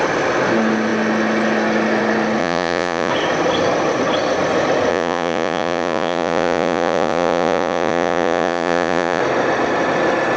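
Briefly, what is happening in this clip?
Sound modules in scale RC model trucks playing diesel engine running sounds, over the steady hubbub of a crowded exhibition hall.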